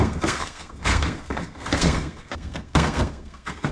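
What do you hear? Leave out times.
Hand demolition of a wall: plasterboard being torn and broken away from timber lining boards.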